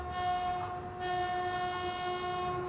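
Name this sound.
train horn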